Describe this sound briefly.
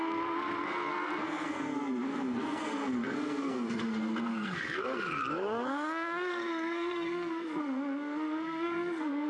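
Fiat 126p with a swapped-in Honda CBR900RR inline-four motorcycle engine, run hard at high revs, its pitch repeatedly rising and falling with the throttle.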